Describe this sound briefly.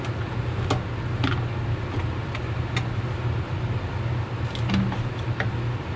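Hand screwdriver turning screws into an Echo PB-250LN leaf blower's plastic engine cover, giving irregular small clicks and taps of tool, screws and housing, over a steady low hum.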